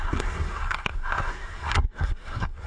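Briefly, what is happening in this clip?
Rumbling and rustling of a firefighter's body-worn camera rubbing against gear as he moves, with a rushing hiss that swells and fades and scattered clicks and knocks.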